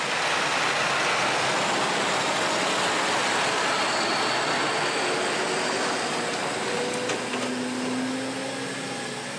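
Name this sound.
truck engine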